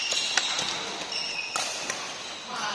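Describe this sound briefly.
Badminton rally in a large, echoing hall.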